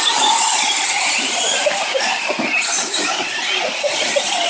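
A pack of radio-controlled 4WD short course trucks racing on a dirt track: several motor whines overlapping, rising and falling as the trucks speed up and slow down, over tyre and gravel hiss with a few small knocks.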